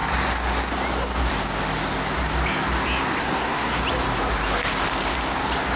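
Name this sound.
cricket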